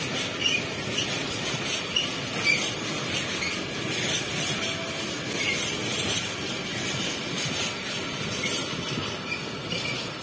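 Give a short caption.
Freight train of rail tank wagons rolling past at close range: steady wheel-on-rail noise with knocks from the wheels and short, high wheel squeals.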